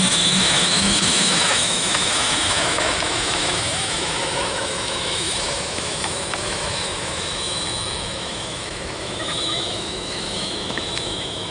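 Tarot 680 Pro hexacopter's six electric motors and propellers whining in flight, a high whine that wavers in pitch, fading steadily as the craft flies away.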